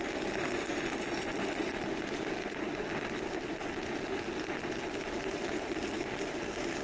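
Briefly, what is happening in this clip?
Stick-welding arc of a 3/32 in 7018 rod running at about 91 amps, a steady crackling sizzle as a cover pass is laid.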